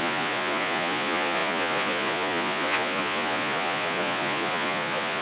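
Steady, even outdoor background hiss with no distinct source, and a single faint click about two and a half seconds in.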